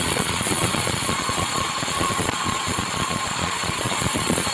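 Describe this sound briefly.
Sawmill saw running and ripping bengkirai hardwood planks: a steady mechanical din with high ringing tones.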